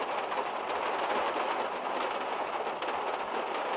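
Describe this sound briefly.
Heavy rain drumming steadily on the steel roof of a VW Beetle, heard from inside the car.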